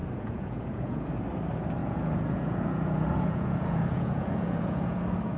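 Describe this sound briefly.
City street traffic.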